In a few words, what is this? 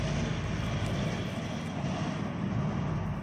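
engine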